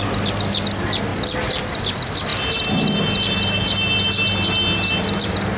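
Small birds chirping, short high chirps several a second, over a steady low hum. A dull thump comes about halfway through, and a steady high tone sounds for a couple of seconds after it.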